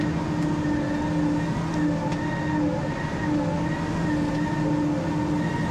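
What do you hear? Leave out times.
Weiler S340 grapple skidder running under load while dragging logs.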